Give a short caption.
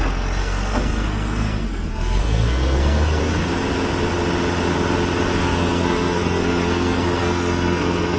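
Telehandler's diesel engine idling.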